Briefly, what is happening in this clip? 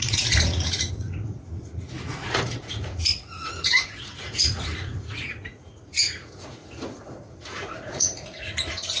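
Fischer's lovebirds chirping: short, sharp, high-pitched calls that come in scattered clusters, over a low steady hum.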